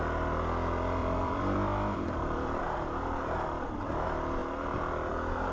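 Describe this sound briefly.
Suzuki DR-Z400S single-cylinder four-stroke engine pulling the motorcycle along a dirt trail.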